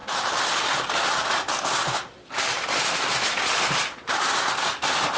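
Aluminium foil crinkling and crackling as it is pulled off the roll and pressed over a baking dish, with a short pause partway through.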